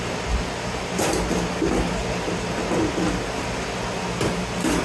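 Sheet-metal drive chassis being handled and shifted on a metal workbench: about five separate metal clunks and knocks, the loudest near the end, over a steady low background hum.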